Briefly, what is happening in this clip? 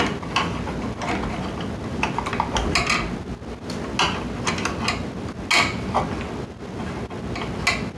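Pliers and copper wires being worked at an electrical box: irregular metallic clicks, taps and short scrapes.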